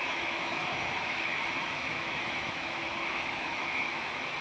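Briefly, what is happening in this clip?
Boeing 757-200 airliner's twin jet engines at takeoff power as it climbs away just after lift-off: a steady rushing jet noise with a low hum underneath.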